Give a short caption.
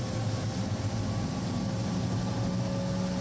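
Business jet's turbofan engines running at taxi power.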